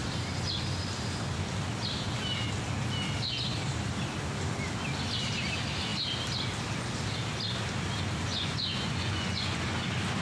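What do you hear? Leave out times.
Steady rain falling.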